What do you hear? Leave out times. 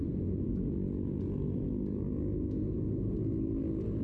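Steady low rumble of wind and road noise on a handlebar-mounted camera's microphone while riding a mountain bike along a city road, with car traffic around.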